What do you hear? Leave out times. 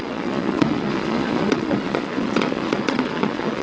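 Fireworks display: aerial shells bursting one after another, many sharp bangs and crackles in quick succession over a steady wash of noise.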